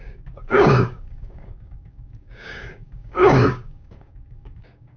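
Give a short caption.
A person coughing.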